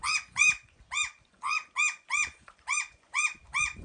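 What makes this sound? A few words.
magpie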